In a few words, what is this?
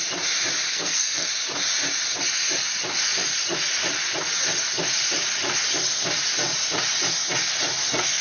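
steam locomotive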